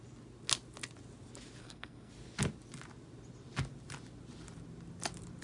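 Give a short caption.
Homemade paper-and-tape pop-it fidget toy being pressed with the fingers: a long run of faint, irregular crinkly clicks as the paper bubbles flip in and out. Made of paper, the bubbles give only a small pop rather than a real pop-it snap.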